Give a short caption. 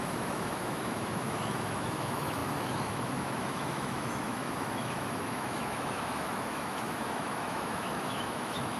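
Steady urban-park ambience.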